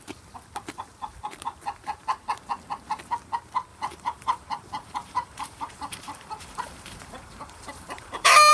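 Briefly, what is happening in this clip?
Hen clucking.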